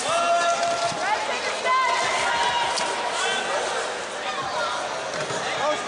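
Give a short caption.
Indistinct shouted voices calling across a rugby pitch over a background of crowd chatter.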